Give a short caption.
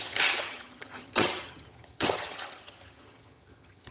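Fluffy slime being squeezed, folded and stretched by hand: bursts of wet crackling and popping.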